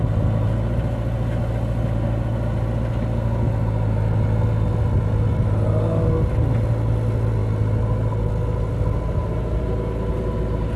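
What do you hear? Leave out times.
Diesel engine of a JCB 3DX backhoe loader running steadily while its digging arm works, with the engine note rising briefly a couple of times under hydraulic load.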